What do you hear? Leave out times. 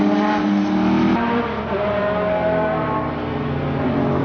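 Group C sports-prototype race cars passing one after another at speed. Their engines rise and fall in pitch as each car approaches and goes by.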